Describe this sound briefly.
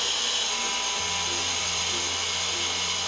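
Handheld electric tile cutter with a diamond blade cutting a tile. It starts with a rising whine as the blade spins up.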